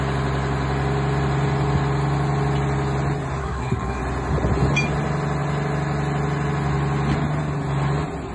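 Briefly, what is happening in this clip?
Cat 140H motor grader's diesel engine idling steadily.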